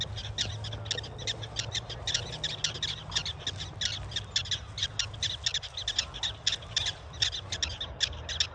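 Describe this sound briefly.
Prairie dogs calling.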